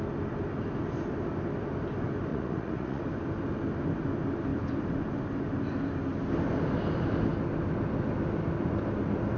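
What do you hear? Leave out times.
Steady engine and road noise of a moving vehicle.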